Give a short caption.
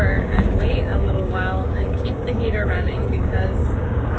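A motorhome's engine and road noise drone steadily inside the cab while it is driven slowly, with a woman talking over it.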